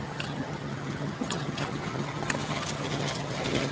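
Hoofbeats of a horse cantering on sand footing: faint, irregular thuds, a little under two a second.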